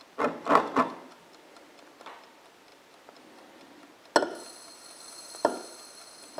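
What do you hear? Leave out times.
Scattered knocks and glassy clinks as a chunky phone is handled and set down inside an empty pint glass.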